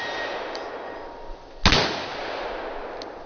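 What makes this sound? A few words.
revolver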